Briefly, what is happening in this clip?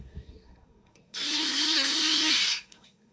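Cordless electric screwdriver driving small T10 Torx screws into a steering-wheel button assembly.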